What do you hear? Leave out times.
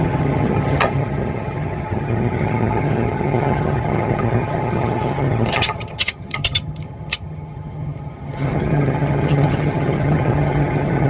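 A truck engine idling steadily.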